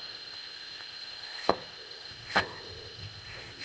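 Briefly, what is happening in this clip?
Chinese cleaver slicing papaya on a round wooden chopping board.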